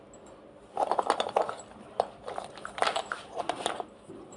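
Small plastic makeup items and cases being handled and rummaged through in a makeup kit. Clusters of light clicks and rattles start about a second in and stop near the end.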